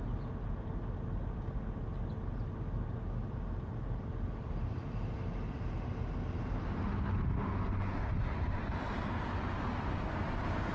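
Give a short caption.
Unloaded logging truck's diesel engine running at low speed.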